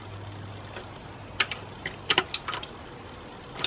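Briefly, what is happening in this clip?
Hand ratchet clicking in a few short, sparse runs as it turns an alternator mounting bolt.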